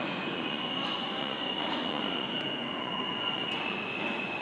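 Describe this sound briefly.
R160A subway train approaching through the tunnel.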